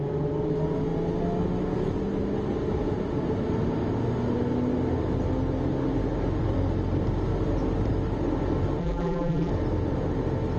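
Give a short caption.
Inside a trolleybus: the ventilation fan hums loudly and steadily over the road noise. The electric traction motor whines faintly underneath, rising in pitch each time the bus accelerates, a few times over.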